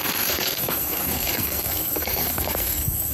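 Rustling and crunching through dry scrub and grass, with a few sharp twig snaps spread through.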